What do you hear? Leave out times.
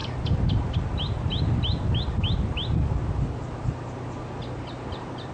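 New Zealand robin (South Island bush robin) singing.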